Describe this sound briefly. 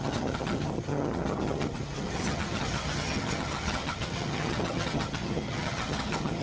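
Carriage wheels of a steam-hauled passenger train clattering over the rails, with many sharp clicks over a steady rush of running and wind noise, heard from the carriage window.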